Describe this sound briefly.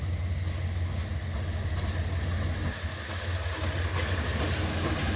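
Diesel-electric locomotive of the State Railway of Thailand (No. 4007) pulling a passenger train into a station, its engine running with a steady low rumble as it approaches.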